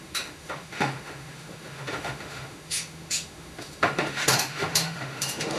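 Metal needles of a domestic flatbed knitting machine clicking lightly as fur yarn is worked over them by hand: a few scattered clicks, then a quicker run of clicks from about four seconds in. Right at the end the carriage starts sliding across the needle bed with a loud swish.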